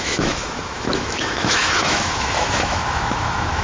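A few light, irregular knocks and scuffs of handling and movement, over a faint steady low hum.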